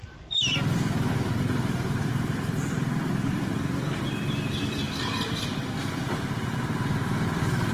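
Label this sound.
monkey, traffic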